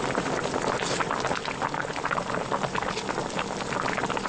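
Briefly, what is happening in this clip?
Spicy red braising sauce of a mackerel and radish braise boiling in a pot: a continuous dense bubbling with many small pops.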